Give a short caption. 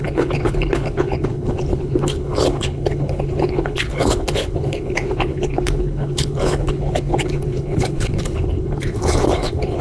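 Close-up sounds of eating by hand: fingers mixing rice and egg curry on a platter, and chewing, with many short sharp clicks and smacks throughout. A steady low hum runs underneath.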